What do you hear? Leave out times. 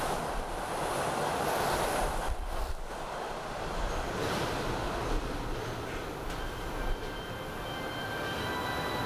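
Electric train passing through the station without stopping.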